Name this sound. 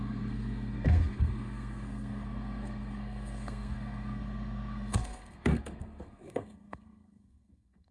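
thunder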